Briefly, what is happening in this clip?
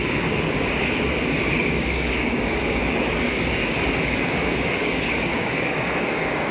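Koleje Mazowieckie EN57AKM electric multiple unit pulling out of an echoing underground platform.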